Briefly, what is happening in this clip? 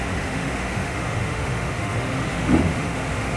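Hydraulic excavator's diesel engine running steadily.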